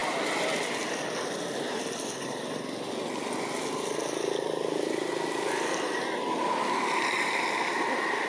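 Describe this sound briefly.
Steady rushing background noise with no distinct calls or knocks.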